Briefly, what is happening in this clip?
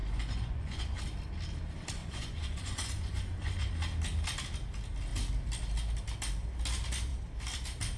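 Amplified dry plant materials, among them a bundle of dried stalks, being rubbed, flicked and handled, giving dense crackling clicks through loudspeakers.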